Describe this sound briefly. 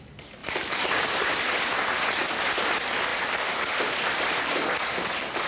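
The last chord of a guitar and violin ensemble rings out and fades.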